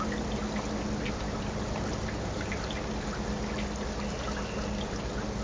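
Water jetting from a hose and splashing steadily into the surface of a stock tank, stirring it into bubbles, with scattered droplet ticks. A steady low hum runs underneath.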